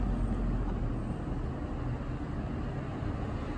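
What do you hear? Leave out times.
Urban road traffic: cars passing along a two-lane street.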